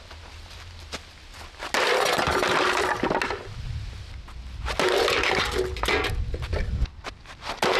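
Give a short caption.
A Westinghouse Comet ceiling fan being smashed to pieces: about twenty sharp crashing blows, its plastic housing, light cover and blades cracking and breaking.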